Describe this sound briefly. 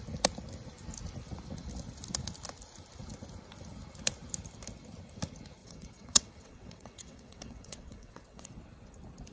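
Campfire crackling under a cast iron skillet on a metal grill grate: scattered sharp pops and snaps over a low hiss.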